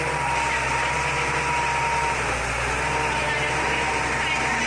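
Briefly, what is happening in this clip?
Long-reach excavator on a barge running steadily, its diesel engine humming with a thin whine over it as the arm swings back from dumping mud and lowers the bucket toward the water.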